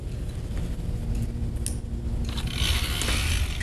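goBILDA motor spinning the two counter-rotating friction wheels of a small paper-airplane launcher, a low steady mechanical hum. In the second half comes a louder hissing scrape lasting about a second and a half as the paper airplane is driven through the tight gap between the wheels.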